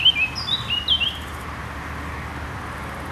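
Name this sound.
bird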